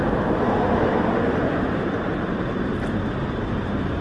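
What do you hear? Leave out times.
City street ambience: a steady hum of road traffic mixed with the voices of passers-by talking.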